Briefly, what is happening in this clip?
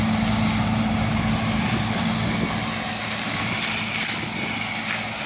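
John Deere 6620 combine harvesting corn.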